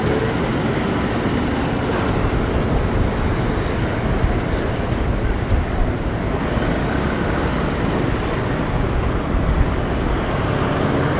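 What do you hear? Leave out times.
Street traffic noise, with a motor vehicle passing close.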